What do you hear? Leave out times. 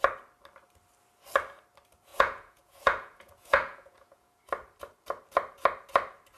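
Chef's knife chopping a carrot on a wooden cutting board.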